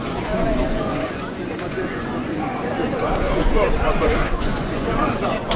Saint - Aubin - Dupuy, Toulouse, France - Saint Aubin outdoor Market, on sunday.
Outdoor maket of Saint Aubin on sunday is a real good place to listen and enjoy. Enjoy the girl who is shouting "Le journal la feuille" ("the newspaper called "la feuille", "The leaf")...a fake newpapers. Many people are walking and looking for something to buy or to eat... Food, jewellery, clothes, and some artistic objets are there. It's a just a pleasure for listeners and walkers...